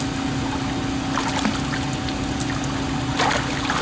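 Light splashing of pool water as a child swims and kicks, with a few soft splashes over a steady low hum.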